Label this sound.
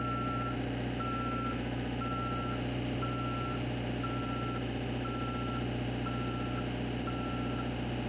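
motion alarm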